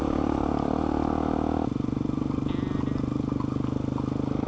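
Single-cylinder dirt bike engine running steadily on the road. About two seconds in the throttle eases off and the engine note turns lighter and pulsing.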